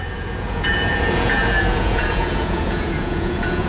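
Norfolk Southern diesel freight locomotive passing close by: a steady low engine rumble and wheels on the rails that grow louder as it draws alongside, with a few brief high-pitched tones over the top.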